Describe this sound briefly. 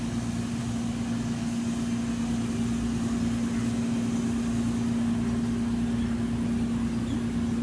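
An engine or motor running steadily at one constant pitch, a continuous hum.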